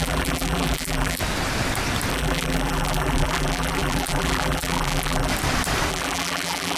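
Small campfire of dry sticks crackling, with scattered sharp pops over a steady soft hiss; the pops thin out near the end.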